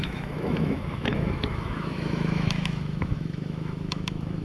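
Wind and road rumble from a bicycle riding along a paved road, with several sharp clicks and rattles from the bike. A steady low hum joins in a little over two seconds in.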